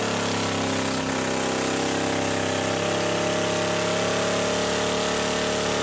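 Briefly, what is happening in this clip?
Mud bog buggy's engine at full throttle with its tyres buried in deep mud. It revs up and down a few times, holds at high revs for a long stretch.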